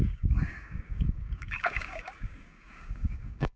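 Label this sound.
water splashing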